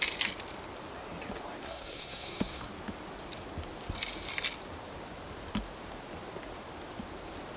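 Fly reel's click-and-pawl drag ratcheting in three short bursts as line is pulled off the reel before a cast.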